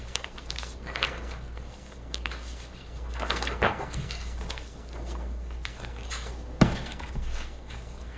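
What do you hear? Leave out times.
Paper documents being leafed through and handled at a table: irregular rustles, page flips and light knocks, a few sharper ones standing out, over a steady low hum.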